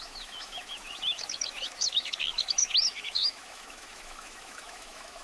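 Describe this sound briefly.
Birds chirping and singing in short clusters over the steady rush of a forest stream.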